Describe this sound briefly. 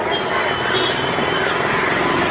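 Busy fish-market ambience: many voices talking at once over traffic noise.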